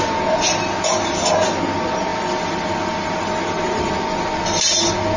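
24-volt battery-powered induction cooktop running at its 700-watt setting under an iron tawa, with a steady hum and a thin whine. A few short clinks come through, the loudest about four and a half seconds in.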